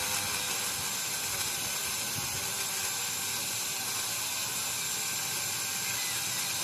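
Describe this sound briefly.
Worx WG368E 40V cordless electric chainsaw running with a steady high whir as it cuts into a tree trunk.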